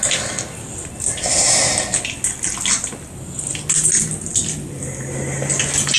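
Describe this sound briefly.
Rippy slime softened with lotion being squeezed and stretched in the hands, giving faint, irregular wet squishing with small sticky clicks and crackles.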